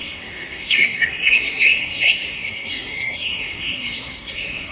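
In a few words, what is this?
songbird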